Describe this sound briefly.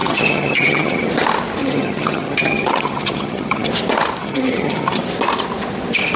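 Tennis rally on a hard court: racquets striking the ball back and forth in sharp pops, with sneakers squeaking and scuffing on the court, over a low crowd murmur.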